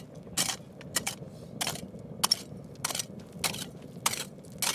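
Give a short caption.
Folding entrenching tool stabbing and scraping into gravelly soil to dig a seat for a mortar baseplate.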